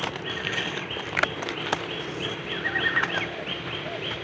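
Forest ambience with a small animal's short chirps repeating evenly, about two to three a second, starting about two seconds in, plus a few faint sharp clicks.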